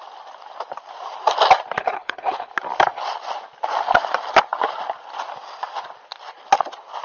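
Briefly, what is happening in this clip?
Dry bamboo leaves and branches rustling and crackling as bamboo is handled on the leaf-littered ground, broken by several sharp cracks and knocks of bamboo.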